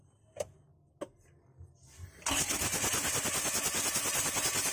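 A Mazda Bongo's four-cylinder diesel engine turned over on its starter motor with the glow plugs removed, cranking without starting to force diesel out of the glow plug holes while bleeding the fuel system. Two sharp clicks come first, then the cranking starts abruptly about two and a half seconds in as a loud, rapid, even pulsing.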